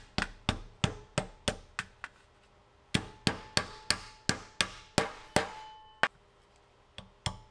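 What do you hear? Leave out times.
Small ball-peen hammer tapping brass pins set through a screwdriver's wooden handle scales.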